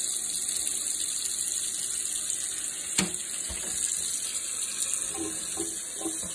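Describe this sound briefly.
Kitchen faucet running a steady stream into a stainless steel sink, splashing on the basin.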